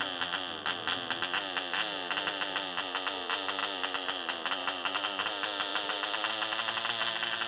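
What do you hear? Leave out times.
A 1960 M.E. Heron 1 cc model diesel engine running fast, its rapid firing rattling like an old machine gun, with the engine speed wavering up and down.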